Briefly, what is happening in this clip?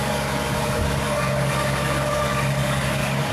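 Farm tractor engine running steadily under load as it hauls a narrowboat out of the water on a slipway.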